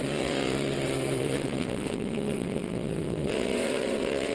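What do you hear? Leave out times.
Street stock race car engine heard from inside the cockpit, running at racing speed around an oval. It revs up steadily.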